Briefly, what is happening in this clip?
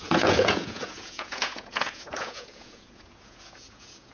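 Cardboard headset packaging being handled: box flaps and inserts opened, folded and shuffled, rustling and clattering.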